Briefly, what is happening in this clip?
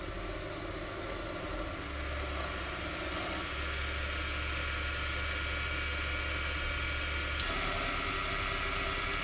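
Proxxon PD 250/e mini lathe running, a steady motor and drive hum, while a tool cuts the spinning steel nut.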